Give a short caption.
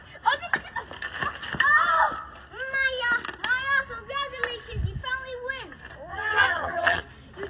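Children's voices calling out during a street-hockey game, with frequent sharp clacks of hockey sticks and a ball hitting the asphalt.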